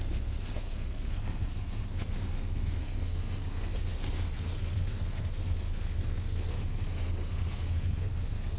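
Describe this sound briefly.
EP07 electric locomotive under way, heard from inside the driver's cab: a steady low hum under a loud, even rushing noise of the running train.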